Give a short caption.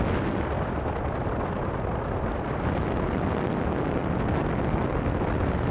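A motorboat under way.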